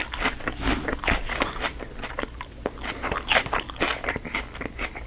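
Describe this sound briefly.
Close-miked chewing of a forkful of chopped salad with crisp lettuce and shredded carrot.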